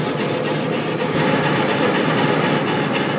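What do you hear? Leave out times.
Epilog laser engraver raster-engraving wood, sped up: a steady mechanical whir with a rapid, even ticking as the head sweeps back and forth.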